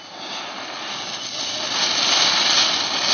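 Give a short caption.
Ayaan Ninja Chakkar ground-spinner firework burning.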